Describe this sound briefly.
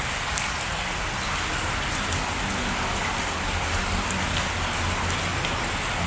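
An even hiss over a steady low hum, with faint scattered crackles from a nylon cast net being handled as tilapia are picked out of it on stones.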